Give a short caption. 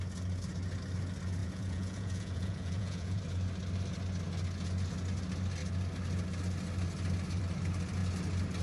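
Diesel engine of a tracked rice combine harvester running steadily as it cuts, a low, even hum that grows gradually louder as the machine comes closer.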